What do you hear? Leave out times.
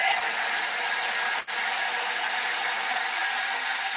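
Thermomix kitchen robot blending raw carrot and dressing at its top speed of 10.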